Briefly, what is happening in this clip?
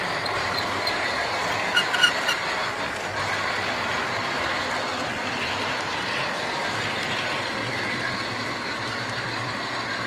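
Model railway trains running round the layout: a steady whir of small electric motors and wheels on the track.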